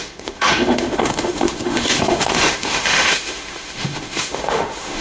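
Cellophane shrink-wrap being broken and torn off a brand-new, never-opened jigsaw puzzle box: crinkling and crackling in a run of sharp bursts, the loudest about two and a half seconds in.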